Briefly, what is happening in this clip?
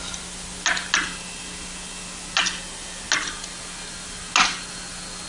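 About a dozen sharp, irregularly spaced clicks as keys are pressed on a TI-30XS MultiView calculator emulator to enter 5 + 25/4.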